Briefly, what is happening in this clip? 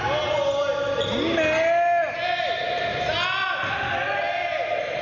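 A basketball being dribbled on a wooden indoor court, with repeated sharp bounces, mixed with players' voices calling out during play, echoing in a large sports hall.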